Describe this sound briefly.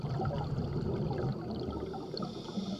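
Scuba diver's regulator breathing underwater.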